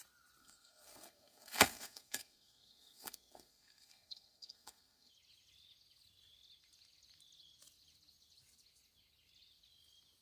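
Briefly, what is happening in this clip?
A few sharp chopping knocks.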